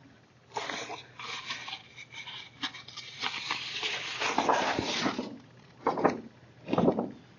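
Rustling of a large folded paper target sheet being unfolded and handled, with a few short, louder rustles near the end.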